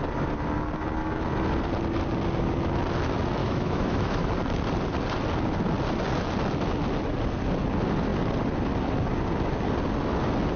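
Heavy wind rush on the microphone from riding at speed, over the steady drone of a Yamaha MT-15's 155 cc single-cylinder engine under way, its note drifting slightly lower across the stretch.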